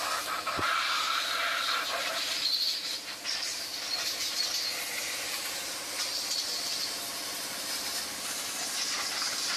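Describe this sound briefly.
Compressed air hissing steadily from a cup-type air spray gun on a coiled air hose, blasting the stripped Suzuki F6A engine block clean.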